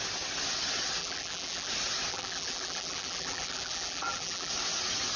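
Chicken pieces deep-frying in hot oil, a steady sizzle, early in the fry while the chicken is still pale, with a wooden spatula stirring them. A light tap about three and a half seconds in.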